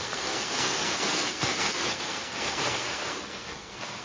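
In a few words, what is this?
plastic bag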